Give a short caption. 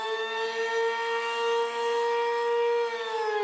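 Sentry 7V8-B outdoor warning siren sounding its daily noon signal.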